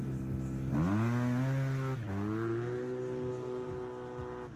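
Yamaha TMAX maxi-scooter engine with an aftermarket exhaust idling, then revving hard about a second in as it launches, its pitch sweeping up. It dips and climbs again, then holds one high, steady pitch under full throttle until it cuts off just before the end.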